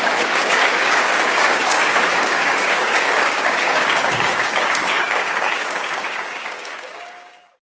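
Audience applauding, a dense even clapping that fades out near the end.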